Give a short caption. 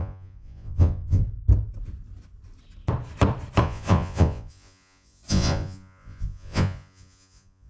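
Wooden knocks and thunks as the rails and stiles of a frame-and-panel door are fitted around their panels and tapped together on a workbench.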